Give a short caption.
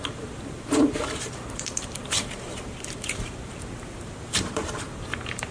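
Crumbly layered glitter slime (Walmart's Rainbow Ooze) being squeezed and pressed together by hand, giving faint sticky squishes and scattered crackly clicks as the torn pieces pull and stick.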